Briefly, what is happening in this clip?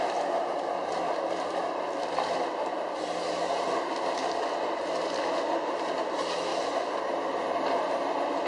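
Gremo 1050H harvester working hard: its engine and hydraulics run steadily under load while the harvester head feeds and delimbs a conifer stem. Repeated short bursts of crackling and rasping cut through the steady noise as branches are stripped and the stem is worked.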